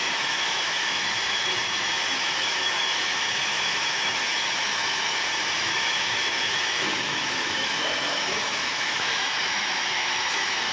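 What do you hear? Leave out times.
Small electric pump running steadily, a constant whine over a hiss, drawing whey off the curd in a cheese vat.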